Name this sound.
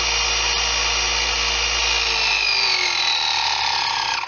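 hydraulic pump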